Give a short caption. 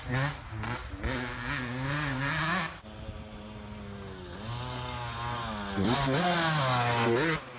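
2004 Honda CR85's two-stroke engine revving up and falling back again and again as the dirt bike rides the trail.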